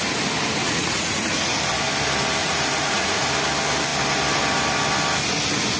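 Yamato industrial flatlock sewing machine running steadily as a T-shirt bottom hem is fed through it, a continuous mechanical whir whose tone shifts slightly about five seconds in.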